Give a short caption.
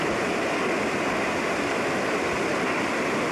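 Mudflow rushing down a rocky mountain slope.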